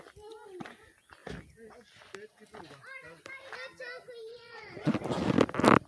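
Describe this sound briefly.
People talking indistinctly in the background, including a child's voice.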